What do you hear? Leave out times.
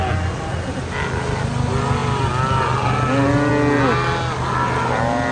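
Many cattle mooing over one another, one long call after another, as the herd is swept along in floodwater. A steady low drone runs underneath.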